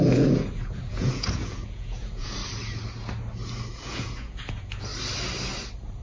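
Pembroke Welsh corgi puppy giving a short low grunt at the start, then breathing noisily in a few soft puffs while mouthing a rope-and-tennis-ball toy.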